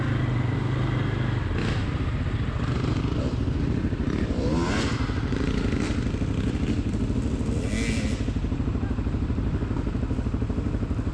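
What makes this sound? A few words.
ATV engine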